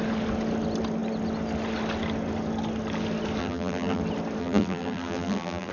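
A small electric motor on a fishing boat humming at one steady pitch, cutting off near the end. A single sharp knock comes about four and a half seconds in.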